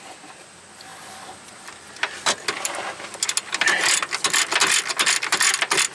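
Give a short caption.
Ratchet wrench clicking in quick runs as a steering rack mounting bolt is backed out, with scattered separate clicks and taps of the socket on the bolt.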